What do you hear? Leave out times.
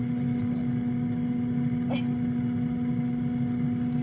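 Countertop air fryer running.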